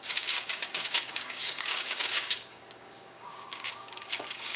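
Serrated knife sawing quickly across the floured top of a loaf of bread dough on parchment paper, scoring it: a dense run of scratchy scraping strokes in the first half, and a few more strokes near the end.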